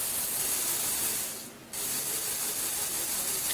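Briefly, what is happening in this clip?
Lego Technic electric motor and plastic gear train running steadily, turning and tilting a turntable platform.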